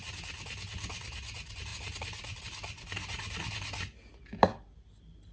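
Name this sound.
sandpaper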